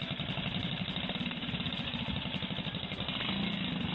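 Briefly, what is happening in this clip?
Vintage trial motorcycle engine running.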